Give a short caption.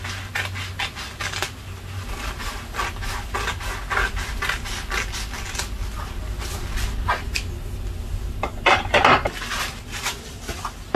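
Scissors snipping through thin white paper, with paper rustling and crinkling as the sheets are handled and folded.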